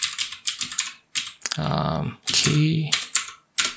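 Quick keystrokes on a computer keyboard as a terminal command is typed: a dense run in the first second and a few more near the end. Short stretches of a man's voice fall in between.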